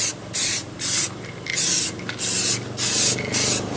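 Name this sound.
spray can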